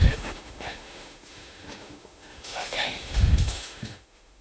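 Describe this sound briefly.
A person clambering over rock in a narrow mine passage: boots scuffing and knocking on stone, clothing and climbing gear rustling, and effortful breathing, with three heavier thuds.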